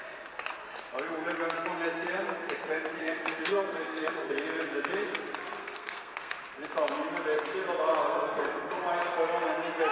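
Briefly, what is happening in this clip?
Speech: a man talking, with a few sharp clicks scattered through it.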